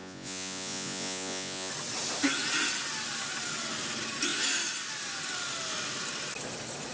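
Compressed-air spray gun hissing steadily while spraying finish, with louder bursts of spray about two and a half and four and a half seconds in.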